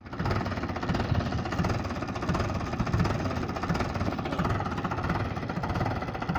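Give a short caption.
Mahindra 575 DI tractor's diesel engine running steadily.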